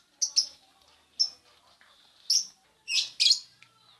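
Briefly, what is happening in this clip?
A female lovebird calling for a male.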